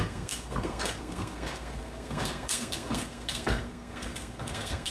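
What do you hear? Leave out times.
Irregular light clicks and knocks from footsteps and the handling of a hand-held phone as it is carried through a small room, with a few sharper knocks among them.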